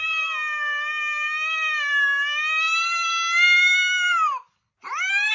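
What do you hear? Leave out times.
Cat yowling at another cat in a stand-off, a hostile warning.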